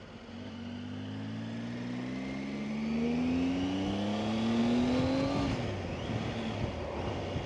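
Motorcycle engine accelerating hard, its pitch rising steadily for about five seconds and then dropping sharply near the end as it changes up a gear, with wind rush growing as speed builds.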